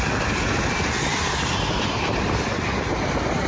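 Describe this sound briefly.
Interstate highway traffic going by steadily: the tyre and engine noise of trucks and cars passing.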